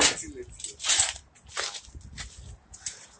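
People's voices making short sounds with no clear words, then a single sharp knock near the end.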